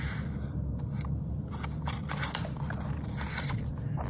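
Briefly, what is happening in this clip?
Paper pages of a picture book rustling and crackling as a page is turned by hand.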